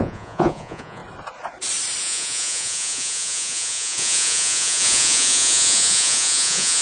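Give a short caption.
Compressed-air spray gun hissing as it sprays finish, in passes that start and stop with the trigger.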